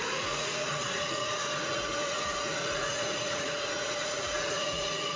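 Automatic jet-type hand dryer, triggered by hands in its slot: the motor spins up with a rising whine over the first half-second, then runs at a steady high whine over a loud rush of air.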